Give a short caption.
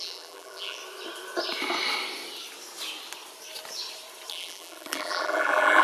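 Yucatán black howler monkey howling.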